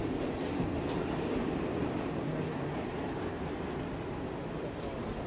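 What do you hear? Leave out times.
Inside an R46 subway car running along the track.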